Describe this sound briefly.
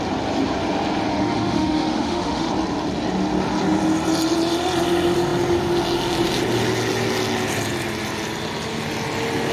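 Field of vintage stock cars, V8s and inline-sixes, racing around a short oval. Their engines run continuously, and the engine note rises and falls as cars pass and accelerate out of the turns.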